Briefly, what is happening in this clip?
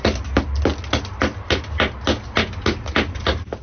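Round hammerstone working the edge of a hornstone biface.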